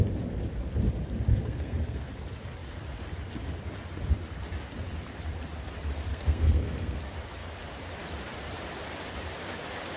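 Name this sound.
thunderstorm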